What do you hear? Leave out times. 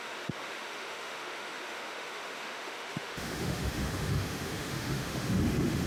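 Heavy rain falling steadily.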